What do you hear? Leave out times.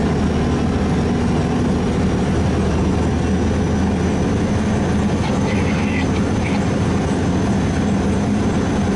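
Truck running down a rough gravel road, heard from inside the cab: a steady engine drone with road and cab rattle.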